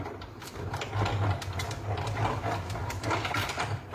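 Hand-cranked die-cutting and embossing machine being cranked, pulling a plate sandwich with paper on leaf-shaped cutting dies through its rollers: a low hum under a run of irregular small clicks.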